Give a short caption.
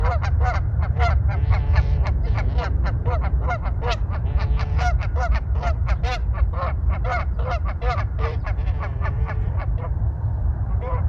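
Canada geese honking in rapid runs of calls.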